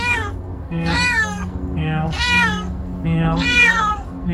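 Orange tabby cat meowing repeatedly: four loud meows about a second apart, each rising then falling in pitch.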